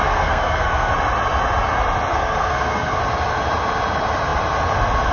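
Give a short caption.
Electric heat gun running steadily, its fan blowing a constant hiss of hot air while it heats a plastic kayak hull.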